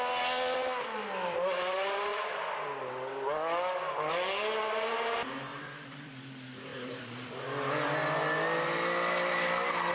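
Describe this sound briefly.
MG Metro 6R4 rally cars' V6 engines revving hard at full throttle, the pitch climbing and dropping again and again through gear changes and lifts. It comes as a string of separate runs joined by edits, with a short lull a little past the two-thirds mark.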